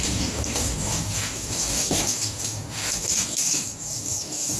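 Small crackles and clicks of a self-adhesive LED strip being pressed by hand into a plastic cable channel, with a cluster of sharper clicks about three seconds in.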